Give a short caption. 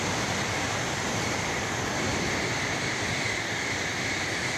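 Coupled E5 and E6 series Shinkansen train passing through a station at high speed.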